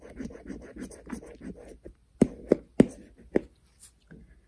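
A round scratcher rubbing the coating off a scratch-off lottery ticket in quick, even strokes for about two seconds. The scratching then stops and four sharp clicks follow.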